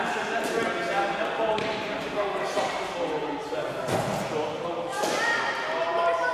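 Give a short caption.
Background chatter of children's voices in an indoor cricket hall, broken by about half a dozen sharp thuds of hard cricket balls striking.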